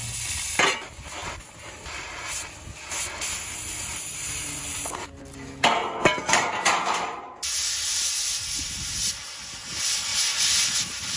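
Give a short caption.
Oxy-acetylene cutting torch hissing as it cuts steel.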